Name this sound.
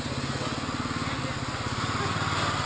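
utility vehicle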